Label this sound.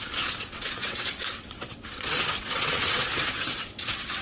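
wrapping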